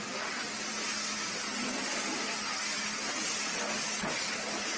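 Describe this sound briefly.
Pressure-washer water spray hissing steadily over a faint steady hum.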